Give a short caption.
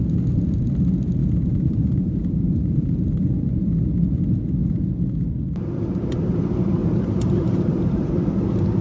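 Cabin noise of a Boeing 737-900 taking off: a loud, steady low rumble from its CFM56 engines at takeoff thrust and the wheels on the runway.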